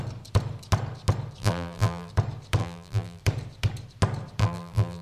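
Cross-peen hand hammer striking a slab of plasticine on an anvil, a steady rhythm of short knocks about three a second. The peen is spreading the plasticine wider.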